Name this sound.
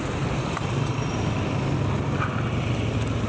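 traffic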